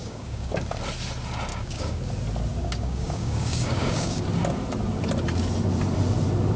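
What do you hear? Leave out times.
Cabin sound of a 2008 Acura TL Type-S's 3.5-litre V6 under light throttle: a low, quiet engine hum over road noise.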